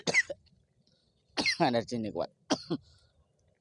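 A person coughing hard: a quick run of sharp coughs at the start and another near the end, with a short strained word between.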